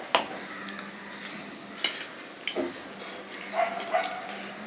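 Fingers mixing rice and curry on a stainless steel plate, with a few sharp clinks of metal against metal, the loudest about a third of a second in. Two short yelp-like sounds come close together about four seconds in.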